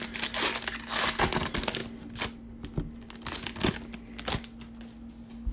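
A foil trading-card pack being torn open, its wrapper crinkling and crackling for about two seconds. A few sharp clicks follow as the cards are handled, and the handling goes quieter near the end.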